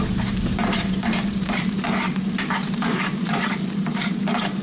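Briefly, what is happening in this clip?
Chorizo sizzling on a Blackstone flat-top griddle while a metal spatula scrapes and chops against the griddle top in quick, repeated strokes.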